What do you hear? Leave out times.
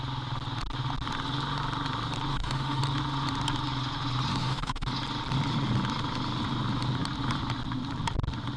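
Motorcycle engine running steadily at low road speed on a wet road, with wind and rain noise on the camera and many small ticks.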